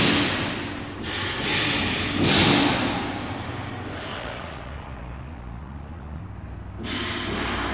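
Ambient soundtrack over a steady low hum: two swelling rushes of noise, one at the start and one about two seconds in, each fading away, then a quieter stretch until a denser textured layer comes in about six and a half seconds in.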